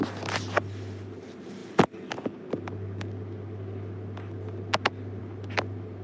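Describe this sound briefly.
Handling noise from a phone held at arm's length: scattered clicks and knocks over a steady low hum.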